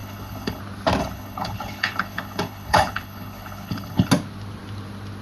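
Irregular light mechanical clicks and clacks from a 1971 Electrohome Apollo 862 turntable's record-changer mechanism, with the loudest clack a little past two and a half seconds in, over a faint steady hum.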